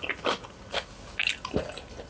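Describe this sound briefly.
Close-miked chewing and crunching of yeolmu kimchi noodles and bibimbap, with many small crisp bites.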